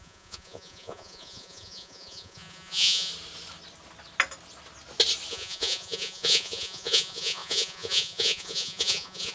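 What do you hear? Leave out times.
A few light knife knocks on a wooden chopping block as garlic cloves are sliced.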